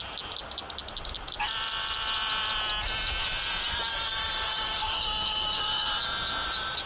Bleaters and Clickers, Huntsville, TX, USA - Lakeside Frogs
Some of the amazing sounds we heard while hiking the Lone Star Trail through Sam Houston National Forest. It turned out to be a pretty challenging day for my gear with some pretty fierce wind penetrating my D50's Rycote windscreen and muddling up my recording a bit.
I was crouching in a bog-like area near the lake, listening to distant toads, when some much closer frogs and toads erupted with mass calls. The air traffic is pretty constant in this area but otherwise, I found the virtual silence I was looking for that day; a brief reprieve from the sometimes oppressive sounds of living in inner city Houston.
Recorded with a Sony PCM D50 and inadequate wind protection!